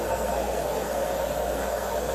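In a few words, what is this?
washing machine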